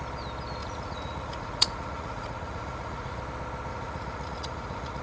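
International service truck's engine idling steadily, with a sharp click about two seconds in.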